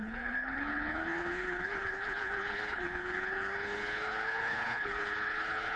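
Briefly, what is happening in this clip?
BMW S1000RR superbike's inline-four engine heard at full race pace from a tail-mounted camera: it holds a high pitch.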